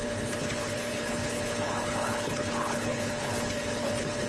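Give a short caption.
Steady mechanical background hum with several steady tones in it, broken by a handful of sharp clicks.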